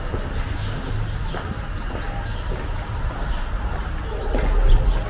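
Outdoor ambience: faint bird chirps over a steady low rumble. The rumble swells briefly about five seconds in, and a few soft clicks follow near the end.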